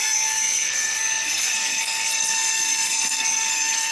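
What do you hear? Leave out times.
iMMDOKIN Vacuum Pro 1 cordless handheld vacuum running in regular mode, sucking up dry oatmeal. Its motor spins up to a steady high whine over a rush of air, holds it.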